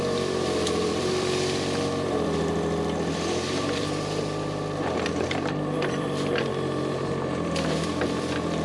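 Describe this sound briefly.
Kubota KX41-3V mini excavator's three-cylinder diesel engine running steadily, its note dipping and recovering as the hydraulics take load while the arm digs and swings. A few sharp knocks stand out over it.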